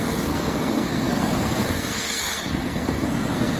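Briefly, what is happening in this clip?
Concrete spraying rig shooting concrete onto a pool's rebar shell: a steady rushing machine-and-spray noise.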